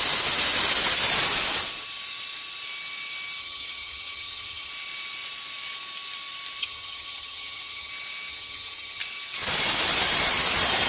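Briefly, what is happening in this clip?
A bullet spinning in a chuck, being ground against a small mounted grinding stone: a loud grinding with a high steady squeal.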